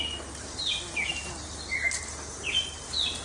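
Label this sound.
birds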